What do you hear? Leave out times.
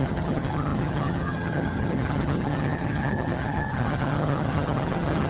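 Zamperla motorbike roller coaster train running at speed, heard from on board: a steady rumble of the wheels on the track mixed with wind buffeting the microphone.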